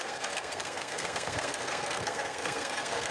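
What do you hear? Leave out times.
Strong wind blowing steadily.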